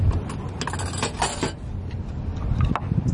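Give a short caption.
Tableware being set down on a picnic table.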